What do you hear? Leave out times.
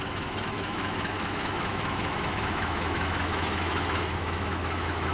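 Diesel-electric locomotive pulling slowly into a station.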